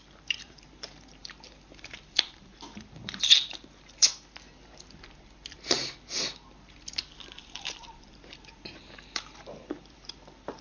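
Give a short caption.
Close-miked eating of amala (brown fufu) with ogbono soup and assorted meat by hand: chewing and biting, heard as irregular short wet clicks and smacks with no steady rhythm.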